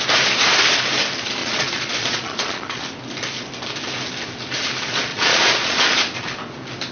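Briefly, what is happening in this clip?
Thin plastic garbage-bag sheeting and a fabric play tunnel crinkling and rustling as a puppy pushes through and drags them on a tile floor.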